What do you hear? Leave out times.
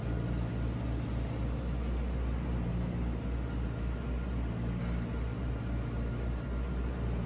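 Tractor engine running with a heavy, steady, pulsing low rumble as it drives a feed mixer wagon through the barn.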